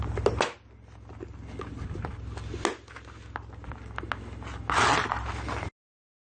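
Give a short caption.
Plastic base of a steamer being pressed and snapped shut by hand: a few sharp plastic clicks.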